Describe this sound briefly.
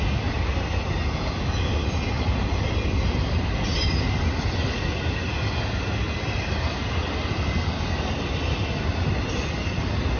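Florida East Coast Railway intermodal freight cars rolling past: a steady low rumble of steel wheels on rail, with a faint high wheel squeal throughout and a sharp click now and then.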